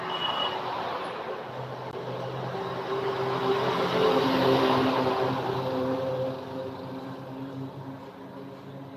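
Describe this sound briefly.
Road traffic passing close by.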